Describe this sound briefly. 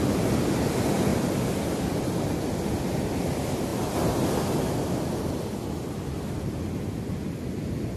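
Ocean surf.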